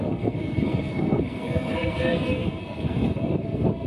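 Electric multiple-unit local train running, heard from an open door: a continuous rumble of wheels on the rails with a steady whine over it.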